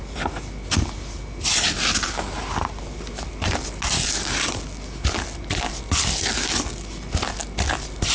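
Spatula folding flour into creamed butter and egg in a glass bowl. The stirring is irregular, with soft scraping rushes and short clicks of the spatula against the glass, several a second, as the thick batter comes together.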